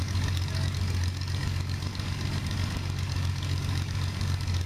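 Jabiru 3300 six-cylinder air-cooled aircraft engine idling steadily with the propeller turning, during its first run in a homebuilt Sonex.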